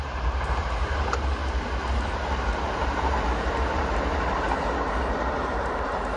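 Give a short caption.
Kintetsu Osaka Line electric train passing over a steel girder railway bridge: a loud, steady rumble of wheels on rails with a heavy low component.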